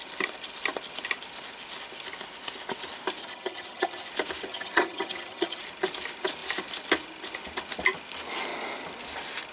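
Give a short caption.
Small screwdriver working tiny screws into a scale model car's engine-bay panel, with light irregular clicking and scratching as the screws and parts are handled.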